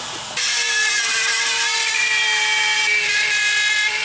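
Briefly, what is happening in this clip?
Small electric angle grinder cutting into a wall corner and its steel corner bead: a steady high whine whose pitch sags and recovers as the disc bites. The sound breaks off and resumes abruptly several times.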